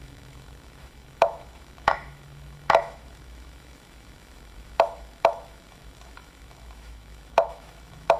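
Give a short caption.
Lichess piece-move sounds: short wooden clicks, one for each move played by either side in a fast bullet game.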